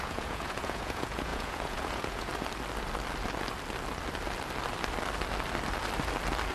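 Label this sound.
rain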